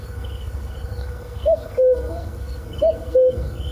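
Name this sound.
cuckoo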